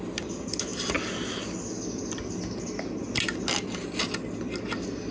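Needle-nose pliers clicking and scraping as they press a small oil strainer, which catches dropped valve shims, into its tight port in the cylinder head. A few light clicks, the sharpest about three seconds in.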